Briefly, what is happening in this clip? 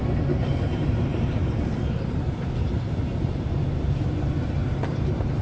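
Bus engine and tyre noise heard from inside the passenger cabin while the bus is moving: a steady, deep drone with no breaks.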